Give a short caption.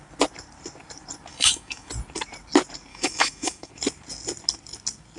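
Close-up chewing of a griddled chicken quesadilla: irregular crisp crunches and mouth clicks.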